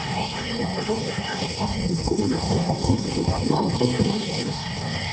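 Water pouring over a river weir's spillway and churning below it: a steady, dense rush of noise with a crackling texture.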